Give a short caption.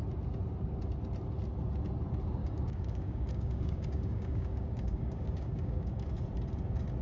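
Coach cabin noise at motorway speed: a steady drone of the engine and tyres on the road, with a constant hum running under it.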